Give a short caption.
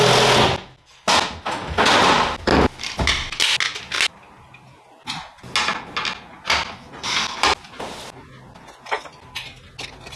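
Hand work with tools and boards: irregular knocks, clicks and scraping.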